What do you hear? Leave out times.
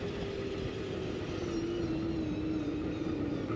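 Yamaha SRX 700 snowmobile's three-cylinder two-stroke engine running under throttle as the sled drives.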